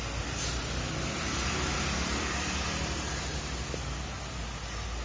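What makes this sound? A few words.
bus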